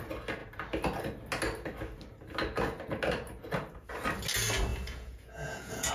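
Small clicks, taps and scrapes of hand tools working a stuck tub-faucet cartridge as it is twisted to break it loose, with one louder knock just past the middle. The cartridge does not budge.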